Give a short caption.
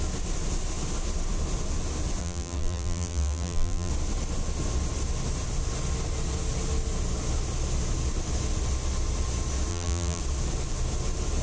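Bus running along a wet road, heard from inside the cabin at the front: a loud, steady low engine and road rumble with a hiss of tyres and rain high above it.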